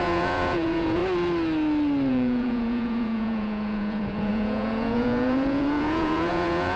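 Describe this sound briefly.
Racing superbike engine heard onboard at high revs, its pitch climbing and falling through the corners with a few quick drops at gear changes, over wind rush.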